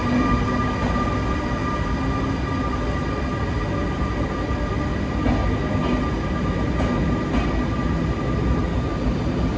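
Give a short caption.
Electric train running, with a steady high whine of several tones over a low rolling rumble.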